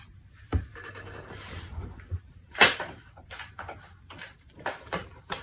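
Handling noises from cast-cement denture halves being fitted together and turned over by hand: a few small clicks and knocks, the loudest one about two and a half seconds in.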